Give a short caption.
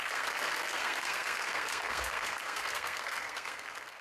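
Audience applauding.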